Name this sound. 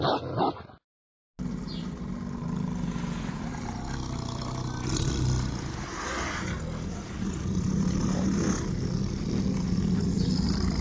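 dog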